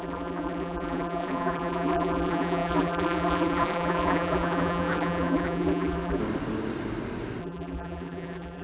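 EU07 electric locomotive pulling away and passing close by with its train of passenger carriages: a steady motor hum over rolling wheel noise, swelling as the locomotive goes past about two and a half to four and a half seconds in, then easing as the carriages roll by.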